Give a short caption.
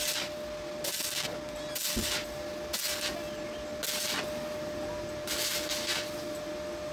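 Stick-welding arc from a Flameweld MTA1650 multiprocess welder.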